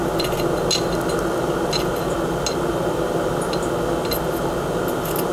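A few faint, sharp metallic clicks and clinks of a small tool working the front-sight screw on a pistol slide, heard over a steady background hum.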